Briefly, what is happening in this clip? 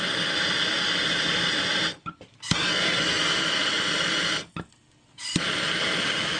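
MAP gas torch flame burning with a steady loud hiss while it heats a copper pipe joint for soldering, with a flame that is not adjusted properly.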